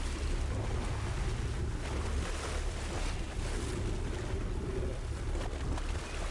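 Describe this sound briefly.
Steady wind buffeting the microphone aboard an offshore boat, over the wash of the open sea.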